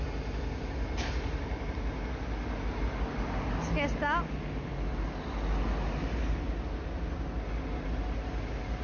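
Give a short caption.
Steady construction-site machinery hum over a low rumble.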